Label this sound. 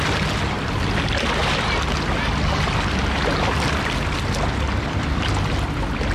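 water lapping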